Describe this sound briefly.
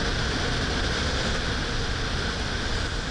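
Steady rushing wind noise on the microphone, with a faint steady hum underneath.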